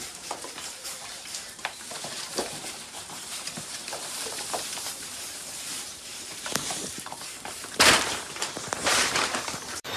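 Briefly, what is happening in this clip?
A litter of puppies making short dog noises, yelps and whines, amid many scattered short knocks and clicks.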